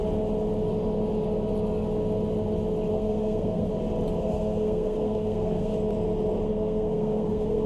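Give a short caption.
Chairlift drive motor running at a steady speed: a loud, even hum with two steady whining tones that do not change in pitch.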